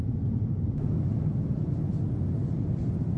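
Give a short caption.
Steady low rumble of a Boeing 787-10's passenger cabin in flight: engine and airflow noise heard from a seat.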